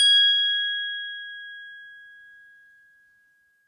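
A single bell-like ding, struck once just after the start, its clear ringing tone fading away over about three seconds: the chime that goes with an intro logo.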